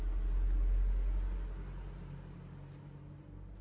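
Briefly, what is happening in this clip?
A Bluetooth amplifier module (XY-P40W) plays a short chime through a small speaker as the phone pairs and connects.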